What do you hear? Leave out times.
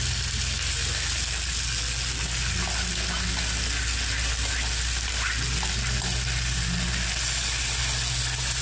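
Oil sizzling in a frying pan as dry precooked rice is stirred into a sofrito of garlic, onion and tomato, with scattered light scrapes and taps of the spatula against the pan. The rice is being toasted in the oil before the water goes in.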